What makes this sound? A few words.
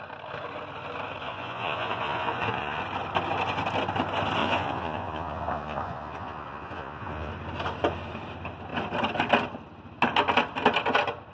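ATV snow plow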